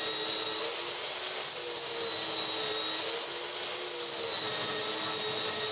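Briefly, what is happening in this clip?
Handheld portable band saw mounted on a stand, cutting through steel. Its motor runs steadily under load, the whine dipping and recovering in pitch as the blade bites.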